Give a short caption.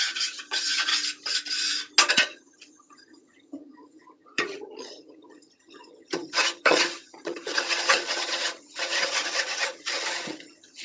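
Hands scraping and smoothing a loose sand bed laid as the base for floor tiles, in runs of short scraping strokes with pauses between them.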